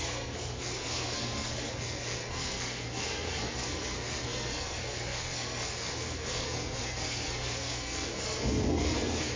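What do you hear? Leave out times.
Small electric RC drift car running on a tile floor.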